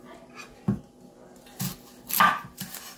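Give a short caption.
Kitchen knife chopping ginger root on a bamboo cutting board.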